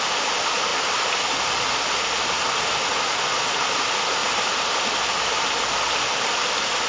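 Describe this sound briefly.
Shallow rainforest stream rushing over rocks and pebbles: a steady, even rush of water.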